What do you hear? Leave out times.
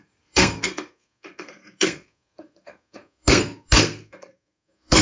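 Ball-peen hammer striking a punch held against a steel bracket, about fourteen sharp blows at irregular intervals, some in quick pairs. The punch is driving out the rest of a drilled-out rivet.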